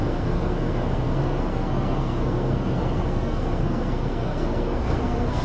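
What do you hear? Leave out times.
City bus engine idling while the bus stands still, a steady low hum heard from inside the cabin, with cars passing outside.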